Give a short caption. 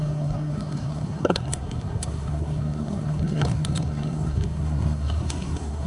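House finches pecking at and cracking seed in a plastic window feeder close to the microphone: an irregular run of sharp clicks and taps, a few of them louder, over a steady low hum.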